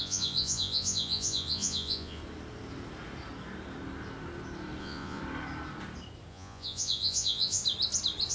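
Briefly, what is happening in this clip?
Cinereous tit singing.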